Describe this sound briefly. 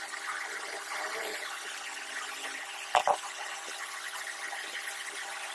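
Small hand-repair clicks from a precision screwdriver and the plastic housing of an SJCAM J8 Pro action camera being taken apart.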